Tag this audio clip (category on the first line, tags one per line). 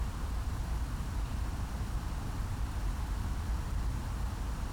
Soundscapes > Nature
field-recording
nature